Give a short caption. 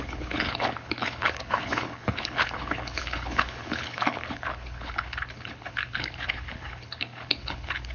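Close-miked chewing of beef tartare and sea urchin nigiri.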